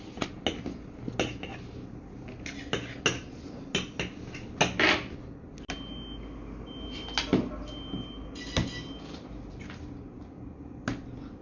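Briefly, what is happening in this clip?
Kitchen utensils and dishes clinking and knocking irregularly, a dozen or so separate strikes.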